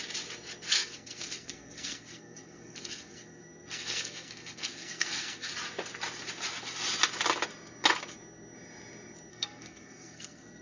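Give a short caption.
Hands rustling and crunching dry stuffing crumbs while pressing raw chicken breasts into the mix, in irregular bursts with a couple of sharp clicks.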